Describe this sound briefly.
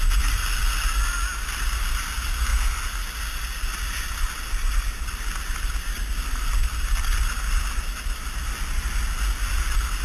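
Wind buffeting an action camera's microphone as a skier runs down a groomed slope, with the steady hiss of skis sliding over the snow.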